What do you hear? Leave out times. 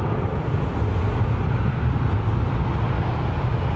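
Twin-engine Gulfstream business jet on its takeoff roll, its engines at high power in a steady jet rush.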